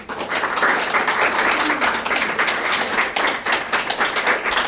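Audience applauding: many hands clapping at once, starting suddenly and keeping up steadily.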